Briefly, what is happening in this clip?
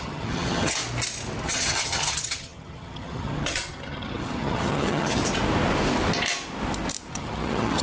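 Small metal fasteners, bolts and nuts, clinking, rattling and knocking as they are handled and sorted on a table saw top, in a busy run of irregular clicks with a few short pauses.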